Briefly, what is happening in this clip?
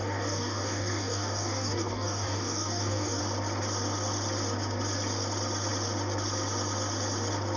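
Metal lathe turning a cast iron flywheel: a steady motor hum under the hiss of the cutting tool on the rim.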